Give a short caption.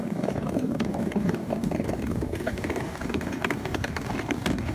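Ice yacht's steel runners running over smooth lake ice: a steady rumbling hiss.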